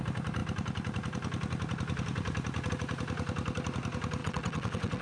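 Single-cylinder diesel engine of a two-wheel hand tractor chugging steadily with a fast, even beat as it plows through wet rice-paddy mud under load.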